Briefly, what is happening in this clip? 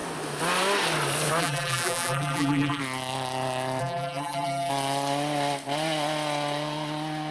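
Two rally cars at speed on a gravel stage, one after the other: a Mitsubishi Lancer Evolution.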